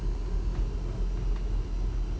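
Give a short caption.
Steady low rumble of a motor boat's engine under way, mixed with wind and water noise, heard from inside the wheelhouse.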